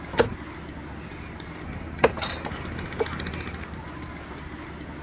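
Knife chopping fish on a cutting block: four sharp chops, two of them close together, over a steady low background hum.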